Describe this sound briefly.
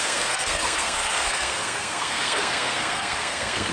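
Small waves washing on a sandy beach.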